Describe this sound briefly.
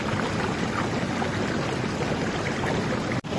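Steady rushing outdoor noise with no clear pitch.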